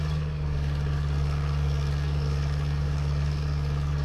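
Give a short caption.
Zetor 7045 tractor's four-cylinder diesel engine running steadily as the tractor drives along, heard from the cab.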